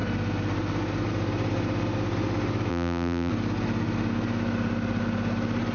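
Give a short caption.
John Deere four-wheel-drive tractor's diesel engine running steadily, heard from inside the cab during field work.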